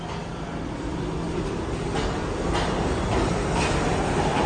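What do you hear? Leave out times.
R68 subway train pulling out along the platform of an underground station and gathering speed.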